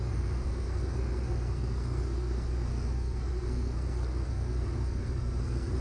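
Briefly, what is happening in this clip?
Piper PA-38 Tomahawk's four-cylinder Lycoming engine and propeller running at a steady power setting in flight, heard as a loud, unchanging drone inside the cockpit.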